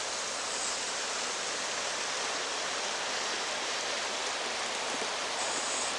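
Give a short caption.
A shallow river running over stones in a steady rushing hiss.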